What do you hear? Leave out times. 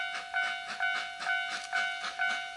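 A level-crossing warning bell ringing in a steady, rapid ding.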